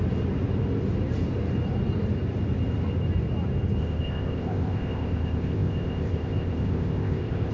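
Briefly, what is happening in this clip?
Steady low rumble of a stopped Amtrak bilevel passenger train idling at the platform, with people talking.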